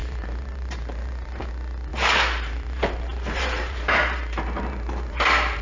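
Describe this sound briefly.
Tools being handled off to the side in a workshop: about six separate clunks and clattering knocks.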